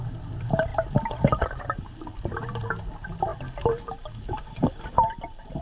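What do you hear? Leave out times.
A scuba diver breathing through a regulator underwater, slow and regular.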